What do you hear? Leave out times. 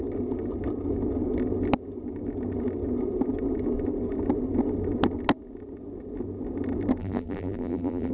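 Bicycle and Weehoo trailer bike rolling over a gravel road: steady rumble of tyres and frame, with occasional sharp knocks from bumps.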